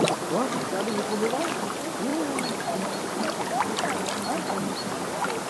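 River water lapping and gurgling in the shallows against a grassy bank, small wind-driven ripples making an irregular run of little plops and gurgles.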